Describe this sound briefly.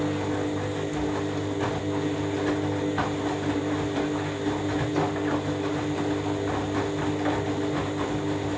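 Candy front-loading washing machine's motor turning the drum through a wash tumble: a steady motor hum with wet clothes and water sloshing and splashing inside the drum.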